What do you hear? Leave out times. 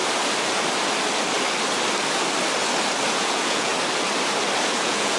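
River water rushing, a steady, loud, even roar of noise with no breaks, picked up by a camera submerged in the current among the rocks.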